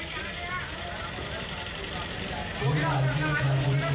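Chatter of people in a busy street, with a louder, low-pitched voice starting close by about three seconds in.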